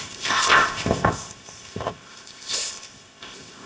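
Paper and plastic packaging being handled on a table: a few short rustling, crinkling bursts, the loudest and sharpest under a second in.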